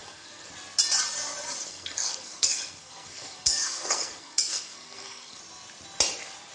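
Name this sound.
spatula stirring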